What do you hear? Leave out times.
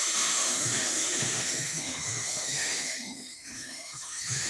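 Lionel O-27 model train running around a loop of three-rail metal track: a steady whirring rush of motor and wheels on the rails that swells and fades as the train comes nearer and goes farther off.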